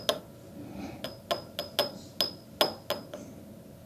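A small glass jar clinking: about ten light, sharp taps at an uneven pace, each with a brief high ring of the glass.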